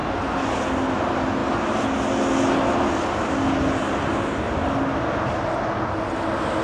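Large Caterpillar Next Generation hydraulic excavator's diesel engine and hydraulics running steadily with a low hum while it swings its empty bucket, over a constant noise of motorway traffic.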